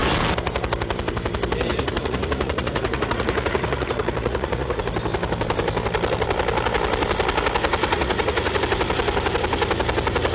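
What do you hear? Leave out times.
Bell UH-1 Iroquois (Huey) helicopter flying, loud, with the rapid beating of its two-bladed main rotor over the engine's steady run.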